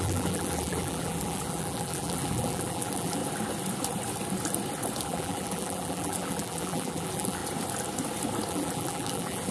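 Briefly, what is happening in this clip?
Steady heavy rain falling, an even hiss with scattered sharp ticks of drops striking close by.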